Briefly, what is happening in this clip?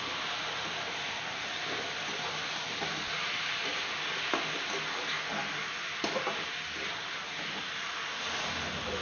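Chicken pieces frying in oil in a steel kadai, a steady sizzle.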